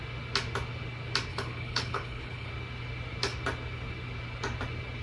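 Small plastic buttons on a mini projector clicking as they are pressed to step through its on-screen menu: five quick press-and-release double clicks, spaced about a second apart, over a faint steady hum.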